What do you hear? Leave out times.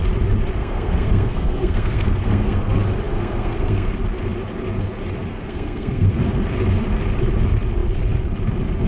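Steady low rumble of wind and road noise on a bike-mounted action camera riding along a street, rising and falling a little with the ride.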